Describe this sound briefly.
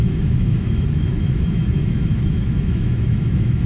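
Steady low rumble of a Boeing 777's jet engines and airflow heard inside the passenger cabin on the approach to landing, with a faint high steady whine running through it.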